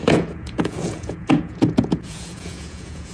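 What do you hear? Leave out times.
Scattered sharp clicks and knocks of small objects being handled and set down.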